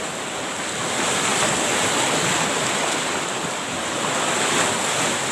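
Sea surf washing in under and around the platform, a steady rushing that swells and eases a little.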